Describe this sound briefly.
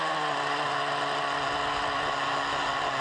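XTM Rail RC buggy's small nitro glow engine running.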